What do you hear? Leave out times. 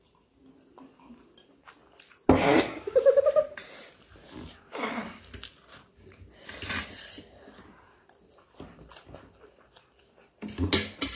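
Forks clinking and scraping on metal plates as noodles are eaten fast, in scattered short clicks and scrapes, with a few short bursts of voice.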